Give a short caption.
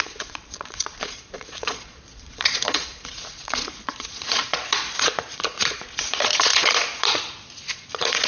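Glossy slime being peeled out of plastic containers and worked by hand.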